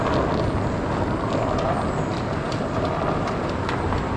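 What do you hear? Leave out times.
Steady ride noise of an electric off-road Segway rolling along a tarmac street: tyre rumble and wind on the mounted camera, with a few light knocks and rattles from the road surface.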